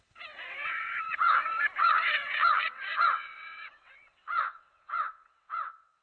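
A flock of large birds calling in flight: a dense overlapping chorus of calls for about three and a half seconds, then single calls spaced about every half second.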